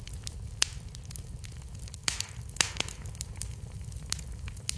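Wood fire burning: a steady low rush with frequent, irregular sharp crackles and pops, a few of them louder near the middle.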